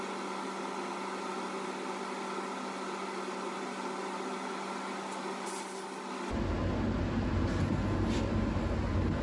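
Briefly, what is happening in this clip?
Steady rush of air in a powder coating booth while an RC-1 electrostatic powder coat gun sprays powder on compressed air.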